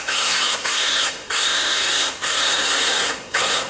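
Cordless drill driving a sheet metal screw through the slide lock's bracket into the garage door's steel track. The motor whines in about five bursts, each rising in pitch and then holding, the later bursts longer.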